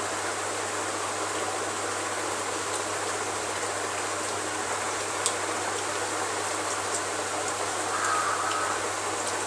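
Steady hissing background noise with a low hum underneath, broken by a single faint click about five seconds in.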